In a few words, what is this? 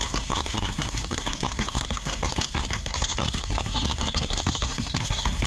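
small motor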